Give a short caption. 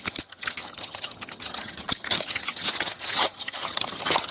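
Foil trading-card pack wrapper crinkling and tearing as it is ripped open by hand. The crackling runs dense and uneven.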